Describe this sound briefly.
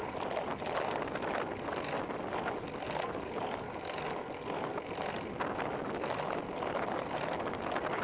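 Steady rush of wind and road noise on a handlebar-mounted camera of a road bike descending a mountain road, with a few sharp clicks from jolts over the road.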